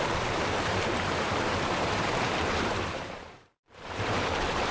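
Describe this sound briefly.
Steady rush of river water flowing.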